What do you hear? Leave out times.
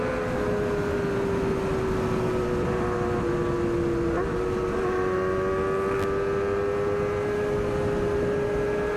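Motorcycle engine running at high revs on the move, its pitch slowly climbing and easing off.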